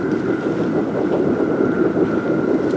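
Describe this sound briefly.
Distant passenger train running past at speed: a steady rumble of wheels on rail with a faint, steady high whine.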